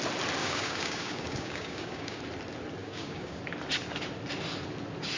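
Plastic packaging rustling and crinkling as it is handled, strongest at first and then fading, with a couple of short, sharper crinkles near the end.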